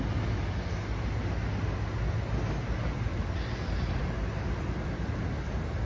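Steady low rumble of a commuter train pulling away down the line, mixed with wind buffeting the microphone.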